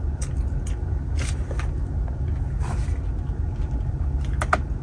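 Scattered faint clicks from the Tesla Model 3's right steering-wheel scroll wheel being tilted to step the autopilot following distance, the clearest two close together about four and a half seconds in, over a steady low hum.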